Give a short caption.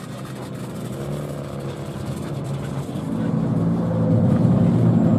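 Lowered custom cars with loud modified exhausts driving past one after another, their engines revved up and down repeatedly so the exhaust note keeps climbing and falling.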